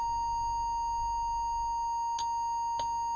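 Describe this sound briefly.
Steady, unwavering single-pitch audio test tone used to modulate a CB radio for an AM tone power test.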